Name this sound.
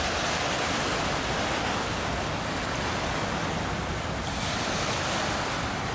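waves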